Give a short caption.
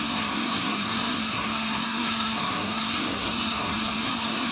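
Cincinnati tool and cutter grinder running at steady speed with its 100-grit diamond cup wheel spinning: a constant motor hum with a high whine.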